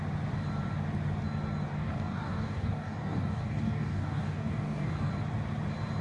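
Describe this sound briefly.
Liebherr 964 crawler excavator's diesel engine running steadily under load as the machine tracks up onto a lowbed trailer, with a travel alarm beeping over it in an even, repeating pattern.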